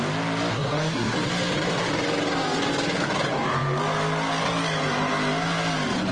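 Mega truck's engine revving hard under load as it churns through a mud pit, its pitch rising and falling several times.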